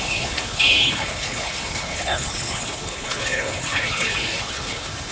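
Roadside street noise: a steady traffic rumble with voices, and a short vehicle horn toot about half a second in. Faint taps of a metal spatula on a steel tawa can be heard now and then.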